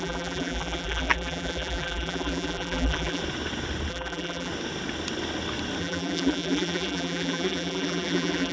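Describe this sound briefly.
Helicopter rotor and engine noise heard from a rope slung beneath the helicopter during a SPIES extraction, with rotor downwash buffeting the microphone as the rider is lowered to the ground.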